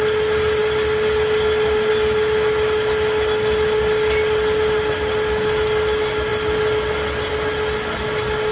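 Metal lathe turning a steel truck axle shaft: the machine runs steadily under a single sustained whine from the cut, which breaks up and fades near the end.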